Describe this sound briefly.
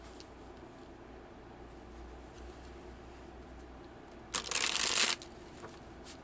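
A tarot deck being riffle-shuffled by hand.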